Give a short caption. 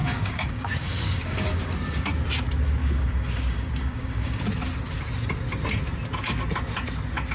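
Hand ratchet wrench clicking as it runs in a brake caliper bracket bolt, with small metal tool-handling clicks.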